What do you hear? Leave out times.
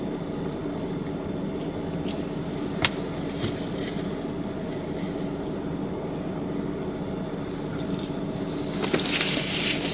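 Steady low hum of a car idling, heard inside the cabin.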